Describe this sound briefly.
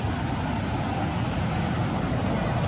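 Steady outdoor background noise, a continuous low rumble and hiss, with a couple of faint short high calls.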